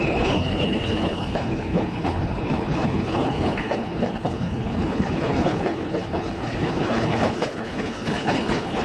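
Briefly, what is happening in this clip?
R160 subway train pulling out of the station.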